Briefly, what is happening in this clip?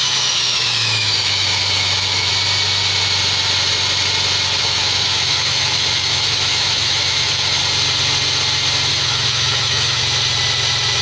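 Engine fitted with a belt-driven Whiplash centrifugal supercharger, running just after starting, with a high supercharger whine over the engine note.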